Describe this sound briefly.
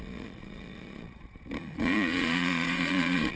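2005 Honda CRF250 dirt bike's single-cylinder four-stroke engine under way, its pitch rising and falling again and again as the throttle is worked.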